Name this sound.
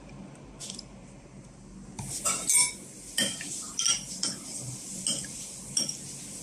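spoon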